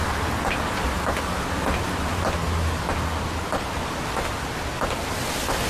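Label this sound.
ticking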